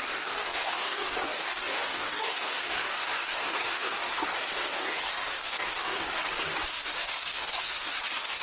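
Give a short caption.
Mountain stream trickling and splashing over small rock cascades into shallow pools: a steady rush of water.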